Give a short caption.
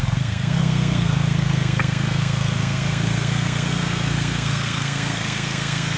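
Motorcycle engine running at low speed under the rider, a steady low drone whose pitch shifts a little with throttle on a rough dirt track.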